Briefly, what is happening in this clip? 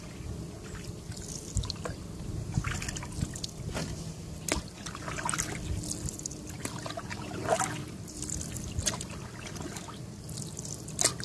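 Canoe paddling on calm water.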